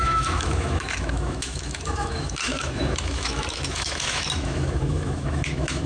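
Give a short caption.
Thin layers of roasted multani mitti (fuller's earth clay) crack and snap off as a metal tool pries them apart, giving a long run of sharp little clicks and cracks, many in quick clusters.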